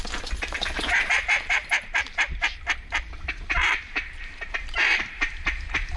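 Duck quacking: a fast, even run of a dozen or more short quacks, then two longer, drawn-out quacks in the second half.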